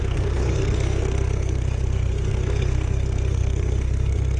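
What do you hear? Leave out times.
Farmall H tractor's four-cylinder gasoline engine running steadily, heard up close from a camera mounted on the tractor.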